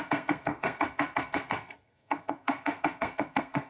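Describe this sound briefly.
Kitchen knife rapidly chopping garlic and shallot on a plastic cutting board.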